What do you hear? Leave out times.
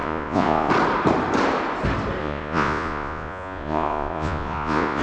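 Padel balls thudding, bounced on the court and struck with rackets, several irregular knocks each with a short echo of a large hall.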